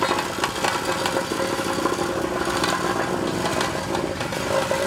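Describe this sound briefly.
Petrol-engine plate compactor running steadily, its vibrating plate tamping loose gravel with a rapid, even pulse.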